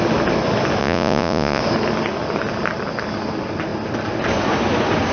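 Tram passing on street track: rolling rumble with a steady motor whine that fades about halfway through as it moves away, leaving general street traffic noise.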